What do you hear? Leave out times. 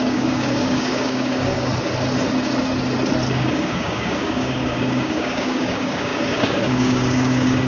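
Corrugating machine running steadily, a low mechanical hum over an even wash of noise as kraft paper feeds through its heated rollers. The hum dips out briefly a few times.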